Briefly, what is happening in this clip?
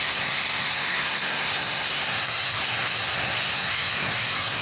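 Cotton picker running steadily as it works along the rows: an even hiss with a low hum underneath.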